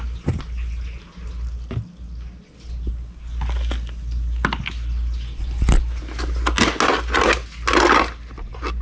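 Clicks and knocks of tools being handled and set down on a concrete floor, a cordless impact driver and a plastic bit case, growing busier and louder near the end, where the case slides with a short scrape.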